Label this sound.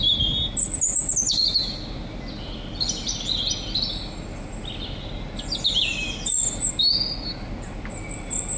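bird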